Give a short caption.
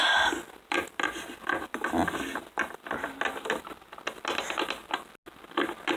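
Quick runs of light clicks and taps as hard plastic Littlest Pet Shop figurines are hopped along a tabletop.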